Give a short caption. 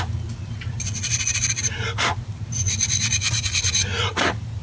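Brass wire brush scrubbing the metal float bowl of an outboard carburetor to clean off grime.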